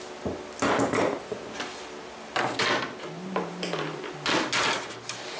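Aluminium Festool track-saw guide rail being slid and shifted across a plywood tabletop: three short scrapes, roughly two seconds apart.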